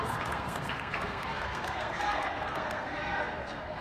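Live indoor soccer game sound: players shouting and calling to each other over running footsteps, with many short sharp taps and knocks.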